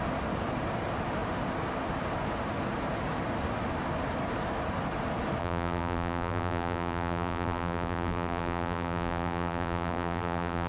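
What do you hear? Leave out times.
Steady rushing noise inside a Boeing 737 flight deck in cruise flight.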